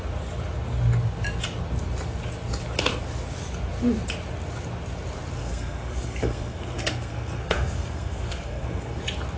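Close-up eating sounds of a person chewing and taking rice by hand: scattered wet mouth clicks and smacks, with a brief mouth or throat sound about three and a half seconds in. A steady low hum runs underneath.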